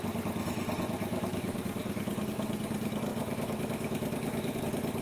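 Triumph America's parallel-twin engine idling steadily, with an even, fast pulse and no revving.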